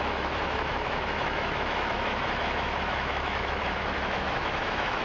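A heavy vehicle engine running steadily: an even, unbroken rumble with hiss over it.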